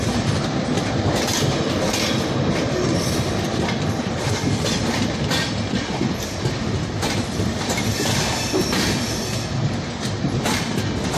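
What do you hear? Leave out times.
Passenger coaches of an express train rolling past close by as it pulls into the station. The wheels clatter over the rail joints in irregular sharp clicks over a steady rumble.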